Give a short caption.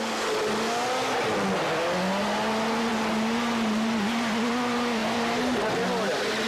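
A Datsun rally car's engine idling steadily.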